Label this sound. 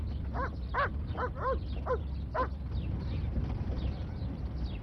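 dog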